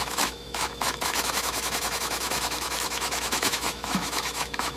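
Felt-tip marker scratching back and forth over a paper coffee filter, a soft steady rubbing of strokes, with one sharp tick about half a second in.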